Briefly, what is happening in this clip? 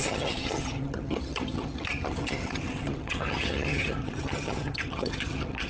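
Close-up eating sounds: crunching bites into crumb-coated fried chicken and chewing, with many sharp crackles from the crisp coating, and noodles being slurped.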